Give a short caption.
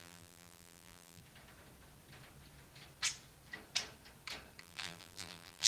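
Budgerigars chirping.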